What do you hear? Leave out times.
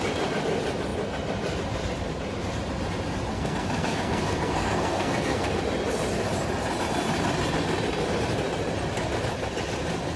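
Freight cars of a CSX train rolling past: a steady rumble and clickety-clack of steel wheels over the rail joints.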